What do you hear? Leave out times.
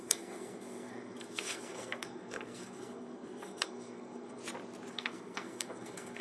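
Paper stickers being peeled off a sticker sheet and pressed onto a planner page: scattered small crisp paper clicks and rustles.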